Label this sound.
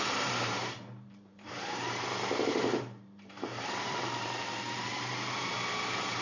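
sewing machine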